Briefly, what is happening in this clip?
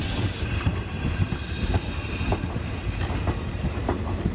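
Indian Railways passenger coaches rolling past, their wheels clicking over rail joints in a steady clickety-clack.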